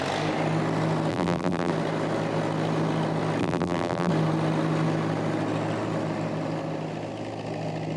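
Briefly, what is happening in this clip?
Farmall M diesel tractor engine being started.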